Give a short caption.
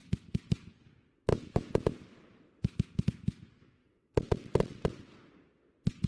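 A 100-shot, 30 mm fireworks cake firing in volleys.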